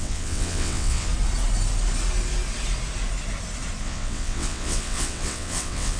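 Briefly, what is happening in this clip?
Double-stack container cars of an intermodal freight train rolling past: a steady low rumble of steel wheels on rail.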